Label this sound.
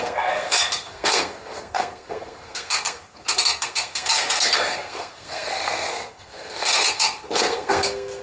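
ladder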